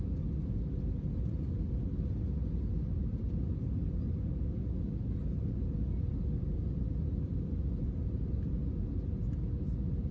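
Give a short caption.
Steady low rumble of an Airbus A320 airliner's cabin in flight: engine and airflow noise heard from inside, with a faint steady hum running under it.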